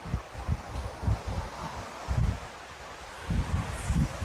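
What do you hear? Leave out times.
Wind buffeting the microphone in irregular gusts, a low rumble that comes and goes.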